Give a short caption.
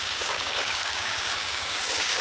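Catfish steaks sizzling in hot oil and chili paste in a clay pot, a steady hiss with scattered crackles. A utensil scrapes and knocks against the pot now and then.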